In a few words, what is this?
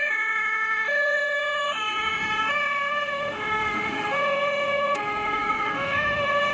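siren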